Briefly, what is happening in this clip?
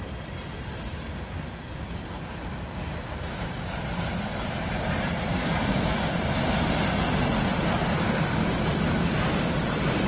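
Freight train's empty bulkhead flatcars rolling past at close range.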